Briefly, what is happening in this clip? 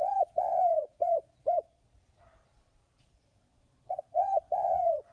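Spotted dove cooing.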